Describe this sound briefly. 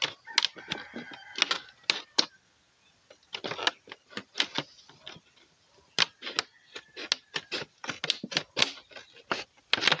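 Scissors snipping and crunching through the wall of a clear plastic bottle, cutting out an opening: a long run of irregular sharp clicks and crackles with brief pauses.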